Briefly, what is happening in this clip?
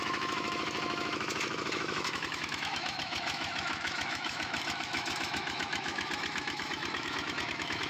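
Single-cylinder diesel engine of a Kubota RT-series walking tractor running under load while pulling a trailer, with a rapid chugging beat.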